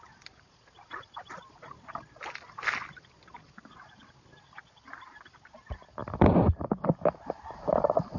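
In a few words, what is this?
water splashing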